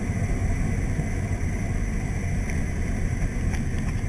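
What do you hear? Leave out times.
Car engine and road noise heard from inside the cabin while driving.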